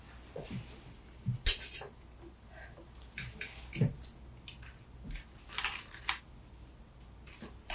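Forks clinking and scraping on ceramic dinner plates in scattered short clicks, with one louder clink about one and a half seconds in.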